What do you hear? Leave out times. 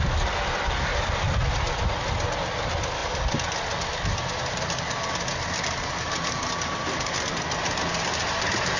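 G scale model diesel locomotive and freight cars running along garden railway track, the wheels making a rapid, continuous clicking over the rail joints.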